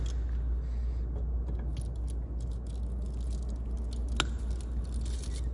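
Diagonal cutters snipping through the copper windings of a ceiling fan motor's stator: a sharp click at the start and another about four and a half seconds in, with small handling ticks, over a steady low hum.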